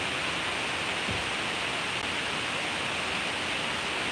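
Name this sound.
background hiss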